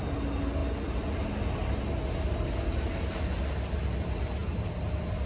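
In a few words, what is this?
freight train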